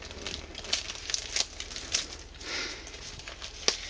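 Thin plastic bag crinkling and rustling in irregular crackles as hands pull and twist it, working to open a wrapped egg-drop package.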